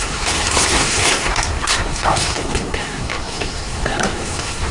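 Paper card being handled: a run of soft, irregular rustles and crinkles, over a low steady hum.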